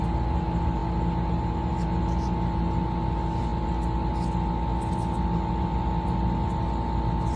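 Steady background hum with several fixed pitches under a faint noise hiss, with a few faint, brief ticks scattered through it.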